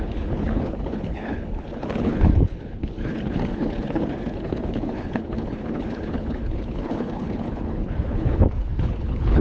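Mountain bike running fast down a dirt forest trail: a steady rush of tyres on dirt and gravel with the bike rattling, wind buffeting the microphone, and a couple of heavier knocks over bumps, one about two and a half seconds in and another near the end.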